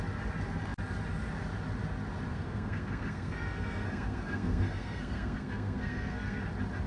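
Steady low rumble of a car driving on a rain-soaked road, heard from inside the cabin: road and tyre noise on wet pavement along with the engine. It drops out for an instant about half a second in.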